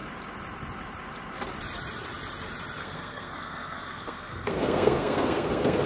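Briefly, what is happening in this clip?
Steady engine-like mechanical running noise.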